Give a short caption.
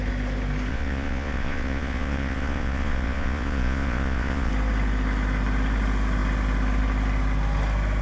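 Kioti CK2610 compact tractor's three-cylinder diesel engine running steadily while dragging a back blade.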